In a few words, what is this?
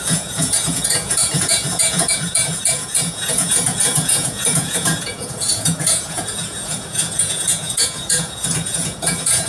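stirring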